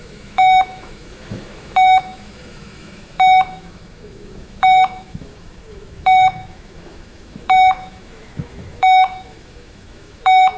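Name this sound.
patient monitor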